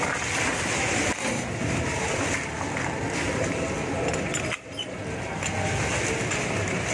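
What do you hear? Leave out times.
Grape vine leaves and stems rustling as they are handled close by, over a steady background noise, with a few faint clicks.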